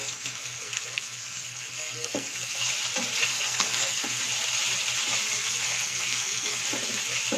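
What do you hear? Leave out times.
Pork pieces sizzling steadily as they fry in a nonstick frying pan, with a spatula scraping and stirring them around the pan. A few sharp clicks stand out.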